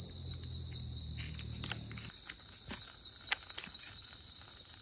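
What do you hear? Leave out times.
Night insects, crickets, chirping.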